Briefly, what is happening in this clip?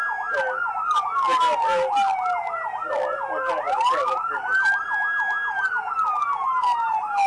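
Two police car sirens sounding at once.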